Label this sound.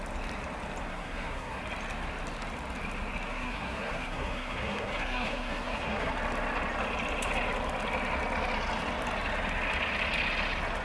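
diesel locomotive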